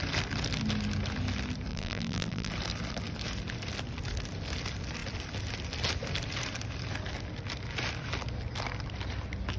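Plastic courier mailer bag crinkling and rustling in irregular crackles as it is handled and pulled open.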